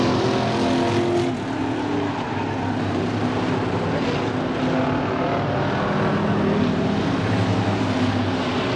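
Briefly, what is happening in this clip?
A field of stock cars racing around the track, several engines running hard together.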